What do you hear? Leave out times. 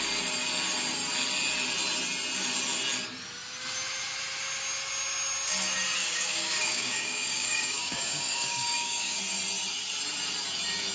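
Electric angle grinder cutting and grinding steel pipe, a harsh continuous grinding hiss.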